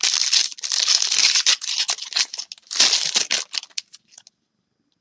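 Foil wrapper of a Yu-Gi-Oh! booster pack being torn open and crumpled in the hand. There are two bursts of crinkling, a long one and then a shorter one about two and a half seconds in.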